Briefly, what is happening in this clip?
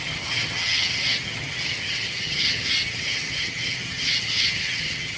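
VW Jetta's VR6 engine with Flowmaster exhaust idling with a low steady hum.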